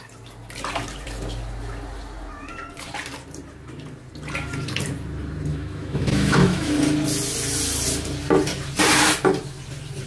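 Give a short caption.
Water splashing in a plastic basin as hands rub and rinse a wet kitten: a series of short splashes.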